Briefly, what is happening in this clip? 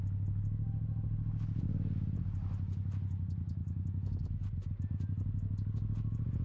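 Yamaha FZ-07's 689 cc parallel-twin engine running at low, fairly steady revs as the bike rides a rough dirt trail, with frequent sharp clicks and rattles.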